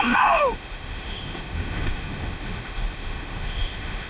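A man's cheering whoop trails off in the first second, followed by faint outdoor ambience with a low wind rumble on the microphone.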